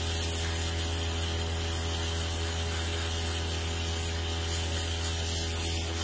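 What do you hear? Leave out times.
Airbrush compressor running with a steady hum under the hiss of the airbrush spraying paint onto a nail tip.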